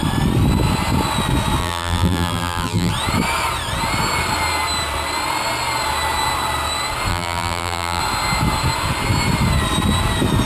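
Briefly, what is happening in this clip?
Electric polisher with a foam pad buffing a boat's painted hull.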